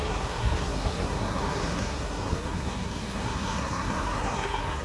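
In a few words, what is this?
vehicle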